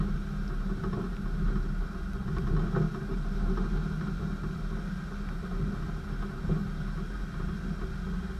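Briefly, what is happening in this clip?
Land Rover off-roader driving slowly along a muddy track, its engine running with a steady low rumble.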